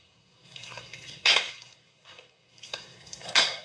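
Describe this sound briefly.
A spoon stirring a wet stew in a pressure-cooker pot, knocking and scraping against the pot's side.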